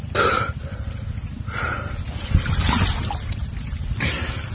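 Muddy water splashing and squelching in a few short bursts as a bare hand gropes in a flooded hole in a creek bank to pull out an eel.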